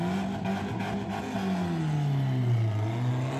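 A car engine revving up hard as it pulls away, easing off about one and a half seconds in, then revving up again near the end.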